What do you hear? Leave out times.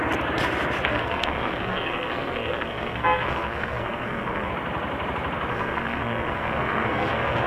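Motorcycle riding through city traffic.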